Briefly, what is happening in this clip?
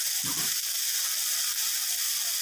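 Chopped onion, garlic and bird's eye chillies sizzling in hot oil in a nonstick wok, with now and then a scrape or knock of a wooden spatula stirring them.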